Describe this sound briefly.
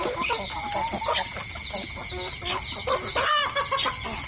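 Chickens clucking.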